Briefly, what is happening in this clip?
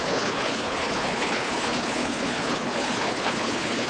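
Outboard engines of fast-running center-console boats droning low and steady, mixed with the rush of spray and surf and wind buffeting the microphone.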